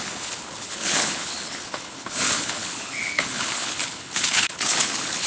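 Rustling and crackling of dry leaves and undergrowth as a person pushes through the plants, coming in uneven bursts every second or so.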